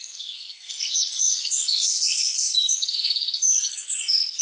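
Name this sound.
bird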